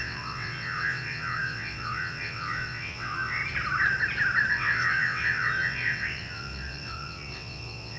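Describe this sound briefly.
Birds chirping in quick, repeated runs over a steady high-pitched whine.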